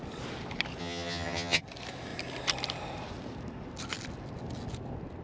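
Handling noise as a smallmouth bass is clamped in a plastic lip-grip and lifted aboard a kayak: scattered small clicks and scrapes, with one sharp click about one and a half seconds in, over a steady low background rumble.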